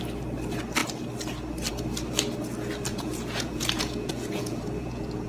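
Gloved hands kneading and rolling soft bread dough on a countertop: irregular soft taps and rubbing, over a steady low hum.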